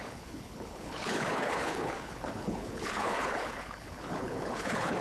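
Sea waves washing against a rocky shore, the rushing noise swelling and falling away in surges every second or two.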